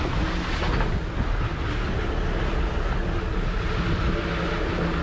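A 4x4 vehicle driving on an off-road track: a dense rumble of engine and rough-ground noise, with a steady engine hum coming through from about two seconds in.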